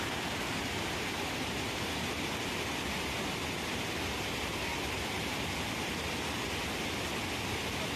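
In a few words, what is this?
waterfall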